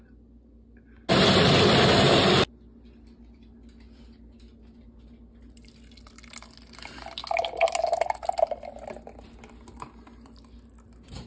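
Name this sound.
blender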